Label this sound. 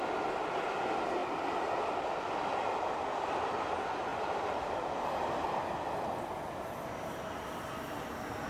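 steam train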